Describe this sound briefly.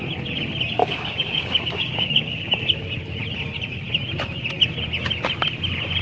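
A flock of ducklings peeping continuously in a dense, high chorus, hungry and waiting to be fed. Occasional light knocks and scrapes of a wooden spatula on a plastic basin come through.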